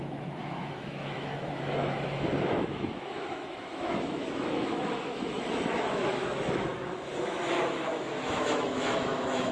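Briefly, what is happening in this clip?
ATR 72 twin-turboprop airliner flying low overhead, its propeller and engine drone swelling as it passes directly above and fading as it moves away.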